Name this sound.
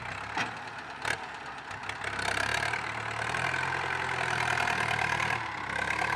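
tractor engine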